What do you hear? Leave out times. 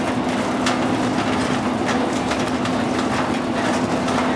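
Inside the cab of a bus driving along a road: a steady low hum of the running vehicle, with frequent short clicks and rattles over the road noise.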